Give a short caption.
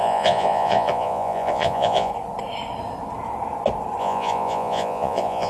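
Keys and a metal key ring being handled.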